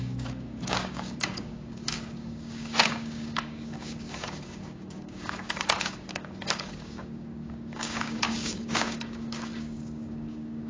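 Paper documents rustling and flapping as the sheets are handled and leafed through: a run of short, sharp rustles that stop near the end, over a steady low room hum.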